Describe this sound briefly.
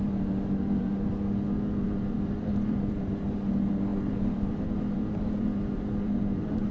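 Snowmobile engine running at a steady cruising speed, one steady drone that holds its pitch throughout.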